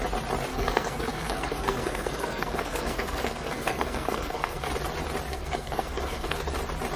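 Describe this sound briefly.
Rain pattering on the cover of a succulent house hung on a balcony railing: a dense, steady patter of many drops.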